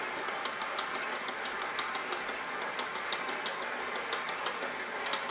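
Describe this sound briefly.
KitchenAid KSMC895ER commercial stand mixer running steadily on speed 2, its dough hook kneading a stiff, dry pizza dough, with frequent light clicks throughout.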